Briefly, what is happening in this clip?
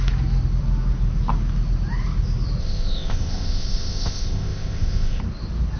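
Insects calling with one steady, thin high tone, with a few short bird chirps and some faint clicks over a low, steady rumble.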